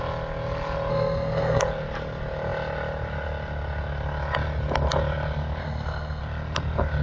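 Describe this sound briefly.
Engine and propeller of a quarter-scale model Spitfire in flight overhead, a steady drone that holds its pitch and fades slowly.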